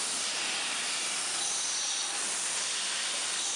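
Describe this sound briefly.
Rotary water-bottling machine running: a steady, loud hiss.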